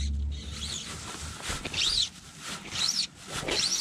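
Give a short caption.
Fly line being brought in on a hooked trout.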